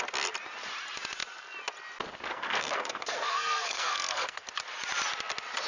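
A dense, irregular run of sharp knocks and clicks from work on plywood roof sheathing, with a brief high squeaky warbling sound about two-thirds of the way through.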